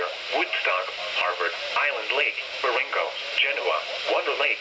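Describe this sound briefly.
NOAA Weather Radio's automated voice reading a severe thunderstorm warning's list of impacted towns, heard through a weather radio's speaker with a narrow, tinny sound.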